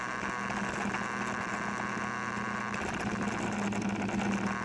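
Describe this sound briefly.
Motor scooter's small engine running steadily while riding.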